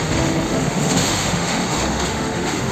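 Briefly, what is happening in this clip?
Steady traffic noise of a car-carrier truck with an empty trailer driving past on a road: engine rumble and tyre noise.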